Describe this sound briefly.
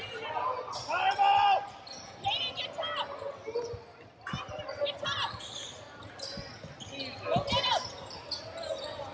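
Basketball bouncing on a hardwood gym floor, with players and spectators calling out over it.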